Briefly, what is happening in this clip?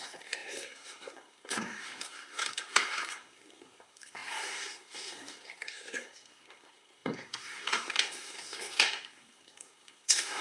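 A man wolfing down cake in a speed-eating challenge: close-up wet chewing and smacking, in irregular bursts broken by sharp clicks and short pauses.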